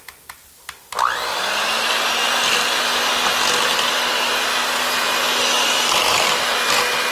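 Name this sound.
hand mixer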